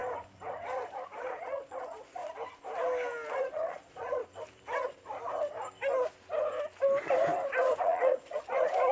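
A pack of beagles baying on a rabbit's trail, many voices overlapping in a continuous chorus that grows louder near the end as the pack comes closer.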